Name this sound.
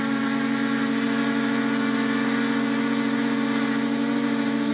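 drone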